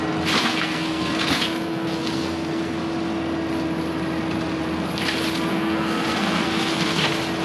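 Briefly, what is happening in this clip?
Prinoth M450s-1600 skid steer mulcher at work: the carrier's engine and the spinning mulcher drum give a steady drone with a constant hum, and several stretches of crackling and snapping come as the teeth grind through brush and wood.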